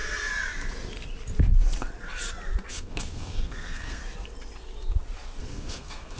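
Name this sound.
bird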